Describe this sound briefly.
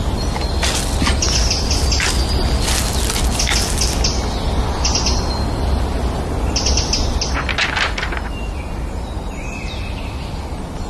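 Forest ambience: small birds chirping and calling.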